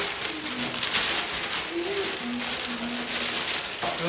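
Plastic bags crinkling and rustling close to the microphone as they are handled and scrunched, a dense crackle throughout.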